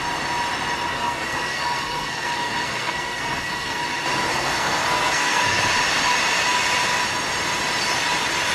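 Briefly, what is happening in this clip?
Wheel flange squeal from loaded coal hopper cars rounding a curve: a loud, steady high-pitched squeal of several tones at once, shifting in pitch now and then, over the rolling rumble of the train.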